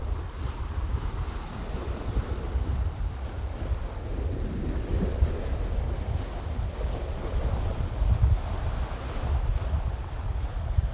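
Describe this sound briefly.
Wind buffeting the microphone in uneven gusts over the steady rush and splash of water along the hull of a sailboat under way.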